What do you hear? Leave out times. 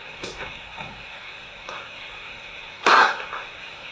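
Light, sharp taps and clicks at irregular intervals, about fifteen in all and several in close pairs, over a faint steady hiss.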